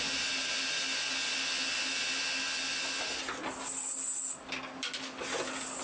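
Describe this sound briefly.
Citizen K16 Swiss-type CNC lathe running in non-guide-bushing mode, cutting a brass part: a steady machine whir with a constant hum and a high whine.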